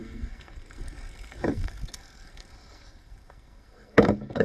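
Mountain bike riding over a dirt pumptrack: tyres rumbling on packed dirt and wind buffeting the microphone, with a few knocks and a loud thump about four seconds in.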